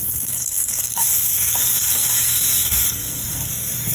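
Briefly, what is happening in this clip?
Butter sizzling in a hot nonstick frying pan while a wooden spatula pushes it around.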